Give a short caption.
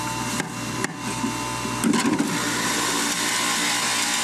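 Electric juicer running, its motor giving a steady whine while fruit and vegetables are pushed down the feed chute and shredded.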